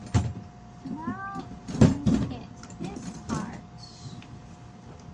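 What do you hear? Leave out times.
Irregular knocks, clicks and clatter of hand tools and plastic wagon parts being handled during assembly.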